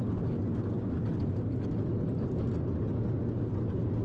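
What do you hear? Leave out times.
Family roller coaster heard from the riding car: a steady, loud rumble of the train running along the track.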